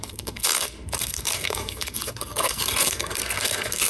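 Foil trading-card booster pack being torn open by hand, the wrapper ripping and crinkling. The loudest rip comes under a second in, followed by several shorter tears and crinkles.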